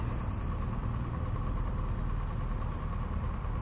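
2018 BMW R1200GS Adventure's boxer-twin engine running steadily near idle as the bike rolls at walking pace.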